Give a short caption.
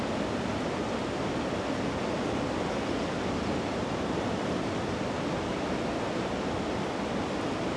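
Steady, unchanging rush of a river in flood, a constant full-bodied roar of fast brown water.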